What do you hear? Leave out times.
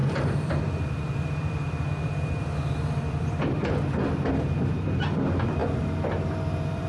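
Hitachi ZX350LC-3 long-reach excavator's Isuzu diesel engine running steadily.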